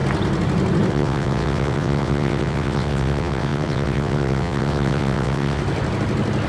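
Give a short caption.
Small fishing boat's engine running steadily with a low hum, with water splashing and rushing along the hull.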